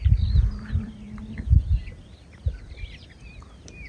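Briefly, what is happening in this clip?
Small birds twittering continuously with many short high chirps, over gusts of wind buffeting the microphone in low rumbling surges.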